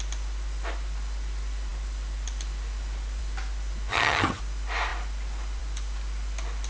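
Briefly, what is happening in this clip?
Scattered faint computer-mouse clicks over a steady low hum.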